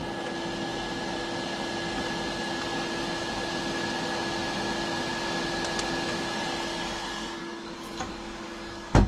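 Bambu Lab X1 Carbon 3D printer's fans running with a steady hum and a faint high whistle while the print is paused; the upper hiss drops away about seven and a half seconds in. Near the end, one sharp thump as the printer's glass front door is shut.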